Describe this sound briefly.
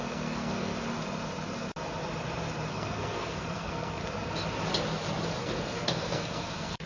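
Gas wok burner running with a steady rush and low hum under a wok, while a metal ladle clanks and scrapes against the wok now and then as noodles are stir-fried.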